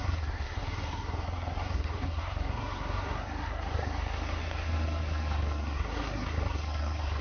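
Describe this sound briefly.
Honda Monkey's 124cc air-cooled single-cylinder four-stroke engine idling with an even putter.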